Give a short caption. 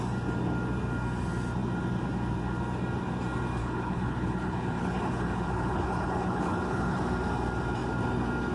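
Freight train cars rolling steadily past a grade crossing: continuous wheel-on-rail rumble and clatter, with a steady high-pitched squeal from the wheels.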